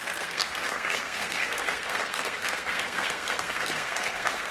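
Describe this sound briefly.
Hall audience applauding.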